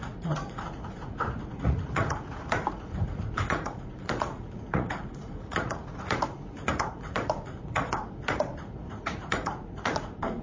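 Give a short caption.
Table tennis backhand rally.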